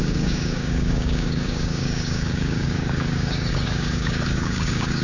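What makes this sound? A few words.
boat motor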